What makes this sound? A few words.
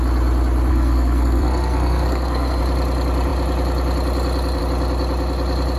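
diesel engine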